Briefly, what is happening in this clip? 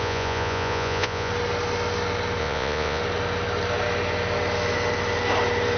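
Milwaukee 4209-1 magnetic drill press. A steady electrical hum comes first.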